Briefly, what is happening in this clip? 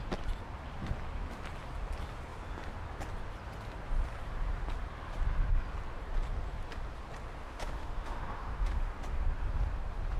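Footsteps of a person walking through a city, with an uneven low rumble and many scattered sharp clicks over a faint background murmur.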